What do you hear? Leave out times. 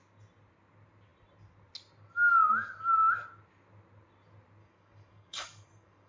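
A woman whistling.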